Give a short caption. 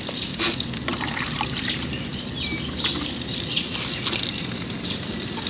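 Birds chirping in short, repeated calls, over a steady high insect drone, with faint splashes of water poured from a plastic container onto plants.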